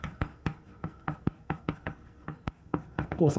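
Chalk writing on a blackboard: a quick run of short taps and scrapes, several strokes a second, as characters are written.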